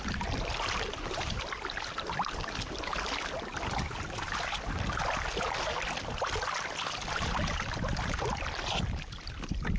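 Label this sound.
wind noise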